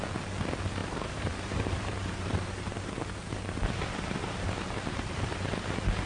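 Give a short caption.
Crackle and hiss of a worn optical film soundtrack, full of fine random clicks, over a steady low hum.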